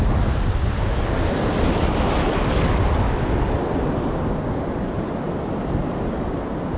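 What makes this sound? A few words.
ocean waves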